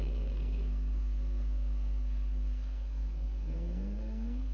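Steady low electrical hum, dipping slightly a little before three seconds in, with a short rising tone near the end.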